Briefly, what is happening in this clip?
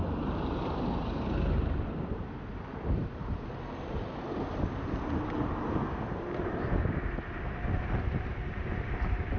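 Wind rushing over the microphone and road noise while riding an electric unicycle at speed at night.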